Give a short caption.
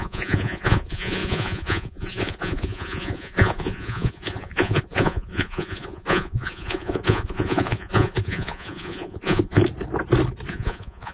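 Hands squeezing and kneading clear slime mixed with foam beads, making wet, sticky squelching and dense crackling and popping, with short quieter pauses between handfuls.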